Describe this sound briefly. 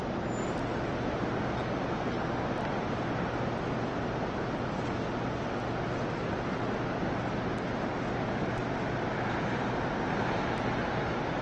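Steady city traffic noise, an even wash of sound with no single vehicle standing out, over a constant low hum.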